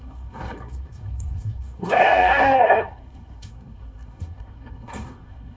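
A sheep bleating once, a single wavering call about a second long, a little over one and a half seconds in. Faint clicks and rustles sound before and after it.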